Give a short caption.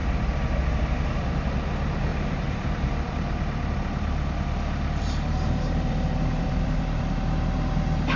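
Caterpillar 906 compact wheel loader's diesel engine running steadily while the boom lifts and tilts the bucket, with a thin steady whine over the engine note.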